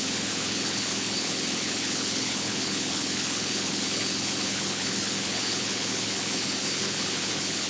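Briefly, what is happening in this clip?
Steady static hiss over the low, even drone of the Cessna 172's piston engine.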